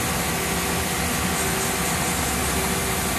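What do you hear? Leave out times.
Mazak Integrex 650 mill-turn machine running at rest, a steady hum with a few low even tones over a hiss, while its tool head is jogged slowly toward the chuck face.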